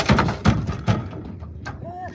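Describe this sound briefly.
A landed redfish flopping in a landing net on a boat deck, with the net and gear clattering.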